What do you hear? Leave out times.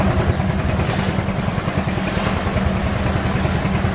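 A boat's engine running with a steady low drone, under a constant hiss of water and wind.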